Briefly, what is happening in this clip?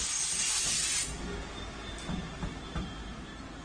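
A Class 66 diesel locomotive with its two-stroke EMD engine passes slowly at close range, its engine a steady low rumble. A few short hisses come first.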